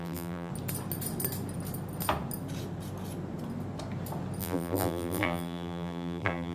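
A spoon stirring thick semolina-and-milk pudding in a metal kadai, knocking and scraping against the pan in irregular clicks, over a faint steady hum.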